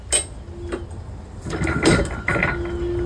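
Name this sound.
metal parts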